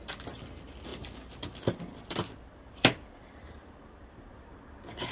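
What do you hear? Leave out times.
Rustling and light knocks of small painted canvases being handled and set down.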